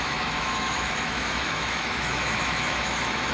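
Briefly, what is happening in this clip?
Electric model trains running around the layout's track: a steady whir of small motors and wheels rolling on the rails, over a faint low hum.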